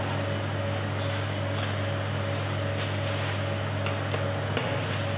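Steady low machine hum in a workshop, with a few faint clicks and knocks.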